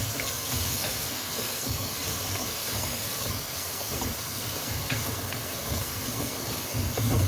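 Chopped onions sizzling steadily in hot oil in a karahi, fried only until pink and soft rather than browned, with a few light clicks scattered through.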